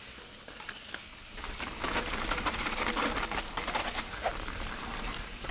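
Mountain bike rolling down a wet dirt trail and picking up speed, its tyres and frame chattering over bumps, with wind rumbling on the chin-mounted camera. It grows louder about one and a half seconds in.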